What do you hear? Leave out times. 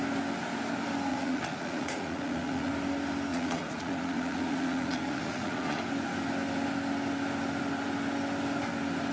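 Caterpillar 320D hydraulic excavator's six-cylinder diesel engine running steadily, with a few short knocks now and then.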